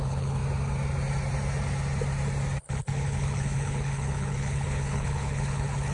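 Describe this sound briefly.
Porsche 928S's V8 cruising steadily at about 2,000 rpm and 65 mph, heard from inside the cabin as a continuous low drone mixed with road noise.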